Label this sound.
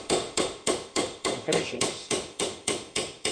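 hammer and chisel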